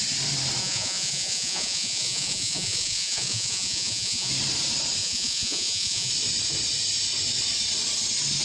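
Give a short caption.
Vertical form-fill-seal bag-making packaging machine running: a steady hiss, with a low hum that comes and goes as it cycles and faint clicks.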